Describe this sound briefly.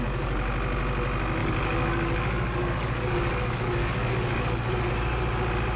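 Zetor 7245 tractor's four-cylinder diesel engine running, heard from inside the cab while the tractor drives across a muddy field.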